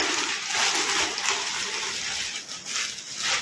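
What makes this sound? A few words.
plastic bag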